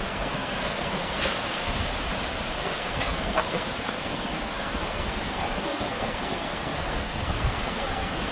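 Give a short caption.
Steady rush of Latourell Falls' falling water, with wind on the microphone.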